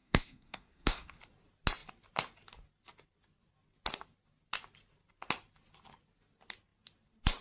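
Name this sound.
plastic wrapper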